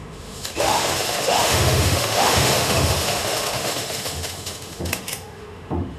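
Shanti sewing machine stitching a kurti's shoulder seam, starting about half a second in, running for about three seconds, then slowing to a stop. A few light clicks follow near the end.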